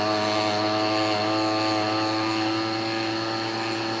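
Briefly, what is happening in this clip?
Belt-driven cutting frame on a rose engine lathe spinning fast and cutting into the turning workpiece: a steady machine whine with several tones.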